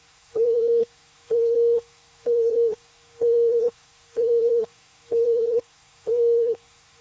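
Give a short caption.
Isochronic tone.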